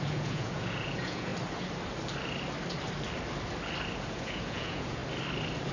Frog chirping, Heavy rain
Zoom H2n MS+ XY